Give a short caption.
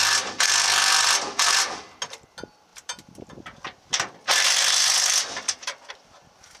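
Cordless impact wrench driving the mounting bolts of a new rear shock absorber.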